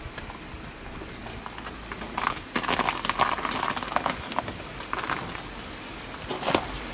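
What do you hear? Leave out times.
Creek water running, a steady rushing with scattered splashes and crackles.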